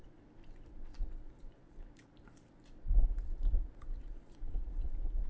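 A man chewing a bite of glazed chicken wing close to the microphone, with small wet mouth clicks. The chewing grows louder about two and a half seconds in.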